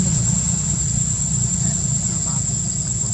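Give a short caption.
Insects in the forest keep up a steady, high-pitched drone. Underneath is a low, shifting background with a few short low sounds, which may be faint distant voices.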